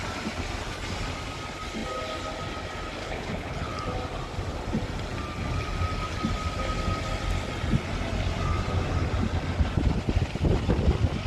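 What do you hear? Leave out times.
Car driving.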